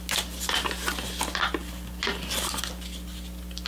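Sheet of paper being folded and creased by hand: a run of short crinkles and rustles through the first three seconds, then mostly quiet.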